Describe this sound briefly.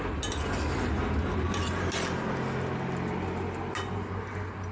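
A metal spatula stirring curry in a metal kadai: irregular clinks and scrapes of metal on metal, about a dozen sharp taps, over a steady low hum.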